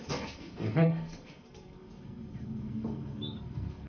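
Hydraulic elevator car travelling down, a low steady hum in the cab, with a short faint high beep near the end.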